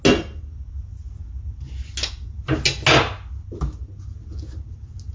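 Handling noises as a ruler is lifted off the work surface and set aside: a sharp knock about a third of a second in, then a short run of clatters and scrapes, loudest around three seconds in.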